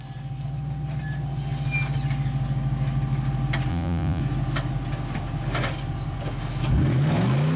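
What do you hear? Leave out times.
Rock-crawling Jeep's engine working up a rock ledge, revved in surges that rise and fall and drop back to a steady low run in between.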